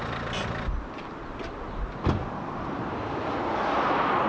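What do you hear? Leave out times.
Cars passing on a road one after another, each swelling and fading away. There are a few sharp clicks and knocks as a car's door and roof box are handled.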